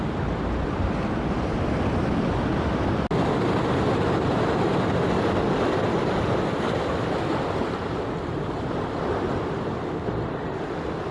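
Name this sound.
ocean waves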